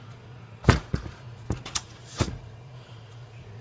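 Clunks and knocks of a Husqvarna Model 41 chainsaw being handled and set down on a workbench: about five sharp knocks between one and two and a half seconds in, the first the loudest.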